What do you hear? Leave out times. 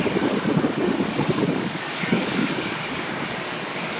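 Airbus A320 airliner's jet engines running as it rolls along the runway before takeoff.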